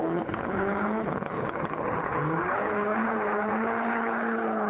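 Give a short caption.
Turbocharged four-cylinder engine of a Mitsubishi Evo doing donuts, revving hard with the pitch swinging up and down.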